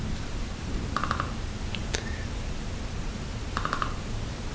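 Computer mouse clicks, double-clicking to open folders: a quick double-click about a second in, a single click near two seconds and another double-click near the end.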